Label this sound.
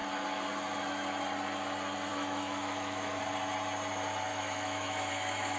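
elevator motor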